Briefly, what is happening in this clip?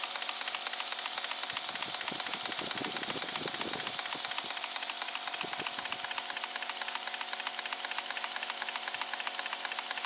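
Model twin-cylinder steam engine running steadily, its exhaust a continuous hiss broken into fast, even chuffs.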